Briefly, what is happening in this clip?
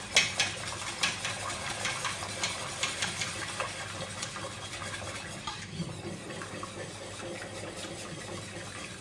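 A utensil stirring a starch-and-water mixture in a stainless steel pot, scraping and clinking against the pot.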